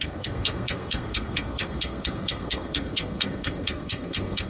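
Hardened steel file striker struck rapidly down the edge of a white rock to throw sparks: an even run of short, sharp scraping strikes, about four and a half a second. The striker is making plenty of sparks.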